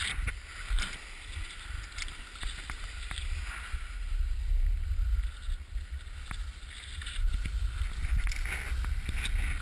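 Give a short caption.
Wind rumbling over a GoPro's microphone with the scrape and chatter of edges carving over packed snow during a downhill run.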